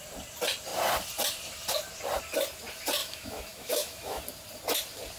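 A pig giving a run of about ten short calls, roughly two a second.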